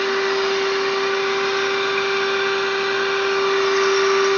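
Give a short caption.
Shop vacuum running, a steady whine over rushing air, as its brush nozzle sucks up drilling dust from the drill press table.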